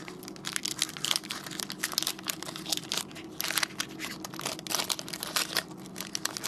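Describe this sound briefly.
Foil wrapper of a Pokémon trading-card booster pack crinkling and crackling in irregular bursts as it is crumpled and worked open by hand.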